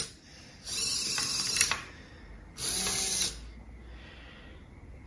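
Two MG996R hobby servos whirring and clicking through their gears in three short bursts, winding a bungee cord to pull the trigger of a plastic spray bottle.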